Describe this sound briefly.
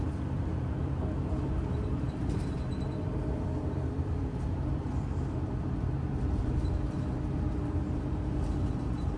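Daewoo FX116 coach's engine and road noise heard from inside the passenger cabin while the bus drives along: a steady low rumble with an even engine hum.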